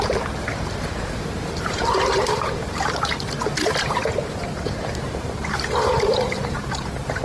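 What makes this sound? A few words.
pool water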